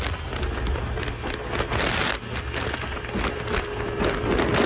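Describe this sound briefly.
Performance boat under way at speed: a steady low engine drone with wind and water rushing past in uneven gusts.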